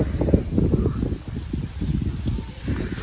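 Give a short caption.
Wind rumbling on the microphone, coming and going in uneven gusts.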